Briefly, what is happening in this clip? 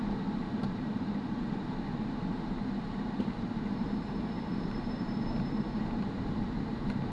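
Steady drone of a car's engine and tyres heard from inside the cabin while driving.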